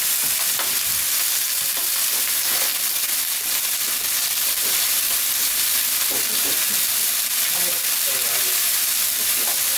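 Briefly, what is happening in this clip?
Chicken thighs sizzling skin-side down in oil in a non-stick frying pan: a steady hiss with scattered small pops.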